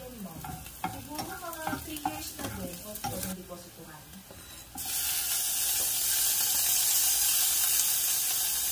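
Pork belly sautéing in a saucepan, with stirring clicks at first. About five seconds in, the sizzle turns suddenly loud and then holds as a steady hiss.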